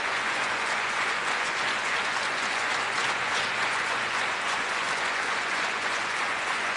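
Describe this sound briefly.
A large audience giving a standing ovation.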